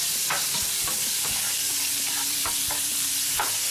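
Squares of applewood smoked bacon sizzling steadily in a hot frying pan as their fat renders, with repeated scrapes and clicks of a cooking spoon stirring them around the pan.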